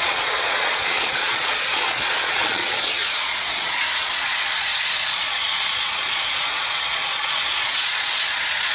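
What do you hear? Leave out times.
Pressure-washer wand spraying a jet of water onto a tile floor: a loud, steady hiss of spray striking the tiles.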